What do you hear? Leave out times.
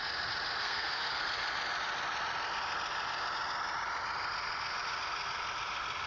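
HO scale model train running on the track: a steady mechanical rumble of wheels on rails, with a sound-equipped diesel locomotive's engine sound.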